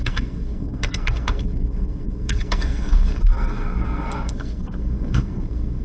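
Typing on a computer keyboard: quick runs of keystrokes, then sparser clicks, with a single dull thump about three seconds in.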